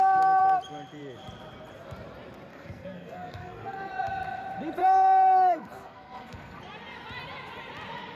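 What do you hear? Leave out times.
Live basketball play on an indoor court: the ball bouncing on the floor and players' footfalls and scuffs.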